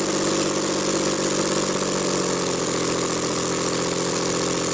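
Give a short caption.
Scratch-built three-cylinder two-stroke radial engine with rotating cylinders and spark ignition running steadily.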